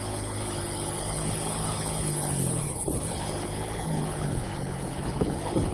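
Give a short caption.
A motor vehicle's engine running.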